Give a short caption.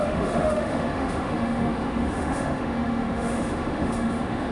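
A London Underground S Stock train running through a tunnel, heard from inside the carriage: a steady loud rumble of wheels on rail.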